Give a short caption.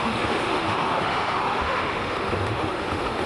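Bachmann OO gauge LBSC H1 Atlantic model steam locomotive hauling seven Pullman coaches past close by: steady rolling noise of the model's wheels on the track, running smoothly under load.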